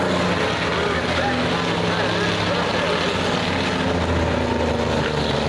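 Several dirt-track enduro stock cars running laps together: a steady blend of engine drones whose pitches shift as cars pass, with voices in the crowd.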